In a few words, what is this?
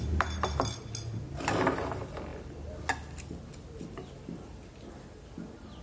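chopsticks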